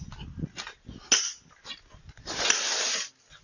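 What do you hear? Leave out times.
Steel pickaxes and hoes striking rocky soil and stone: several sharp metallic clinks and thuds.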